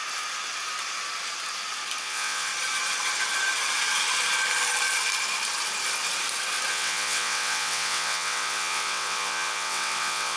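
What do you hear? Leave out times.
Model railway train running on the layout: the locomotive's small electric motor gives a steady whine over the rattle of the wagons on the track. Late on, two sharp clicks stand out.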